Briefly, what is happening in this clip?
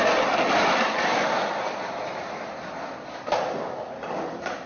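Skateboard wheels rolling over the concrete of a pool-style bowl, a continuous rushing noise that swells and fades as the skater carves the walls.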